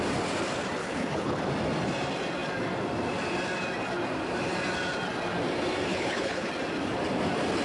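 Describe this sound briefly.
Double-stack intermodal freight train's well cars rolling past close by: a steady rumble and rattle of steel wheels on rail, swelling slightly as each truck passes, with faint wavering wheel squeal.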